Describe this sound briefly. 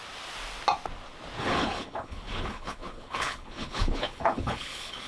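Rustling and knocks on a wooden table and bench as someone sits down with a meal.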